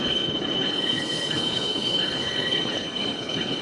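GO Transit bilevel passenger coaches rolling past close by, the wheels rumbling on the rails with a steady high-pitched wheel squeal; a second, lower squeal joins near the end.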